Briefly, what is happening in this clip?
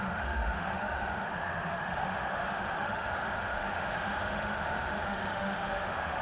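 Blade 350 QX3 quadcopter's electric motors and propellers whirring steadily, heard close up from the onboard camera, with their pitch wavering up and down as the throttle changes in flight.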